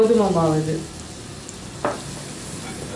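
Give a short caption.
Butter and wheat flour sizzling in a pan as they are stirred for a white sauce.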